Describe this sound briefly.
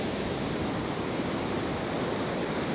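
Atlantic surf breaking and washing up a sandy beach.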